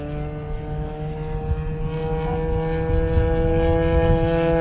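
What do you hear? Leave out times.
Radio-controlled model airplane's engine droning in flight.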